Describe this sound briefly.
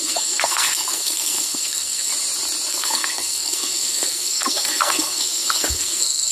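Steady high-pitched insect chirring.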